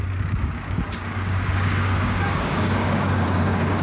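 Steady low rumble and hiss of riding a bicycle along a street, with wind on the phone's microphone, growing steadily louder.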